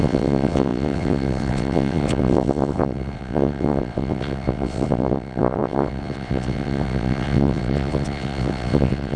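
CN diesel freight locomotives passing close by over a railway bridge: a loud, steady engine rumble with scattered sharp clacks from the wheels on the rails.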